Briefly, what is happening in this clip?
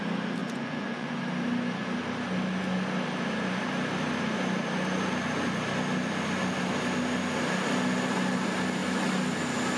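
Diesel multiple-unit train running along the platform close by, its underfloor diesel engines droning steadily and growing louder.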